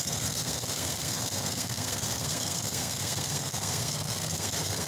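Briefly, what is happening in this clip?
Black Cat Neon sparkler burning with a steady, even hiss.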